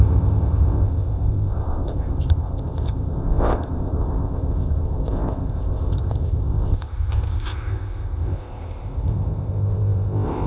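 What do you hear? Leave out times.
Mitsubishi Lancer Evolution X's turbocharged four-cylinder running through a MagnaFlow exhaust with a catless DC test pipe, its exhaust note rising and falling in pitch as the car is driven.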